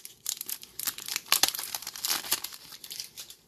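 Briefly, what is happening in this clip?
A Magic.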